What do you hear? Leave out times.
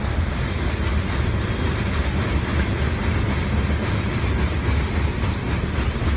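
Cars of a mixed freight train rolling past.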